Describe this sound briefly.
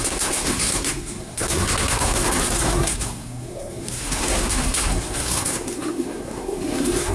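A loft full of domestic pigeons cooing together in a continuous low, warbling chorus, broken several times by short loud rustling bursts of noise.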